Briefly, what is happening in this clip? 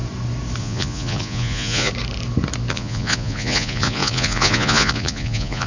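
Foil blind-bag wrapper crinkling and crackling as it is handled and torn open, with many irregular sharp crackles.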